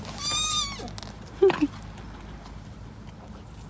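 A horse squeals once during a nose-to-nose greeting with another horse, a thin, high call under a second long, followed about a second later by a shorter, lower and louder sound.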